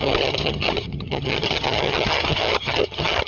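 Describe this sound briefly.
Gloved hand rubbing and scraping against a dirt-covered helmet camera right at its microphone: a loud, irregular run of scratchy strokes, starting abruptly.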